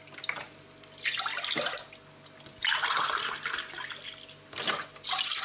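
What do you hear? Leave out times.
Milk being poured from a carton into a glass, and from the glass into a stainless steel pot, in three short pours.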